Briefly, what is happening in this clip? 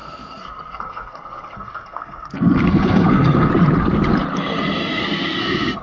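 Scuba diver breathing through a regulator underwater.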